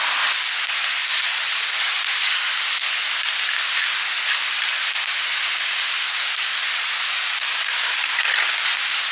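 Firewood burning in a fire bowl, crackling with sharp, irregular pops over a steady hiss.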